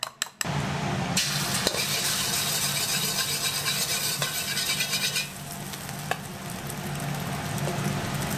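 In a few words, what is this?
wok frying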